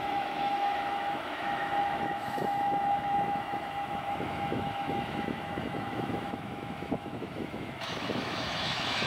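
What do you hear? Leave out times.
An ATR twin-turboprop airliner running on the runway, its engines droning with a steady propeller tone.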